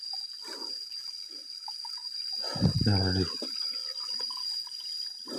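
Small rocky stream running and trickling over stones.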